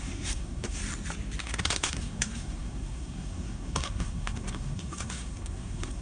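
A page of a hardcover picture book being handled and turned over: faint paper rustling with scattered small crackles and clicks, a few sharper ones about a second and three and a half seconds in.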